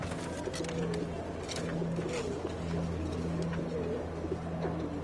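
Domestic pigeons cooing, low wavering coos overlapping one another, over a steady low hum.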